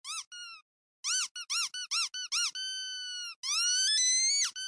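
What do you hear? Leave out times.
Rubber squeaky dog toy squeezed over and over: about a dozen short quick squeaks.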